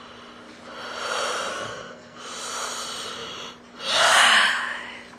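A woman yawning with her mouth wide open as part of a vocal warm-up: three long, breathy yawns, the last one, near the end, the loudest. A faint steady hum lies underneath.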